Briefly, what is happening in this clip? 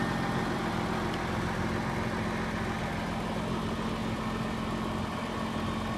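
Diesel engine of a White truck idling steadily, heard first from inside the cab.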